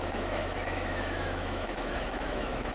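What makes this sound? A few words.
computer mouse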